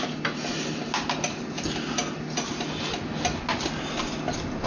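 Scattered light clicks and clinks of kitchen utensils against pots and dishes, irregular and a few at a time, over a faint steady low hum.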